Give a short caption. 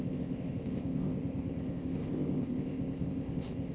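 Regional train running at speed, heard from inside the passenger car: a steady rumble of wheels on rail with a constant low drone. A few sharp clicks stand out.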